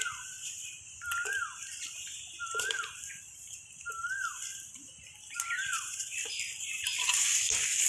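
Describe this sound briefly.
Village birds calling, with fowl clucking.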